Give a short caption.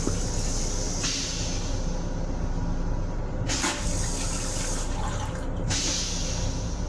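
Flush cycle of a Metro-North M7 railcar toilet.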